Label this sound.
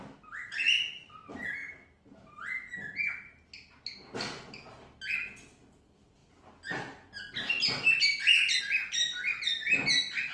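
cockatiel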